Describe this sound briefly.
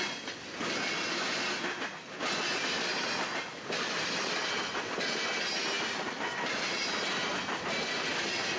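Freight train of tank cars and covered hopper cars rolling past at close range: a loud, steady rush of wheels on rail with high-pitched wheel squeal.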